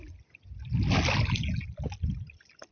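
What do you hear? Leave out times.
Splashing and squelching of hands, feet and a dragged net in shallow water and wet mud, coming in several separate bursts.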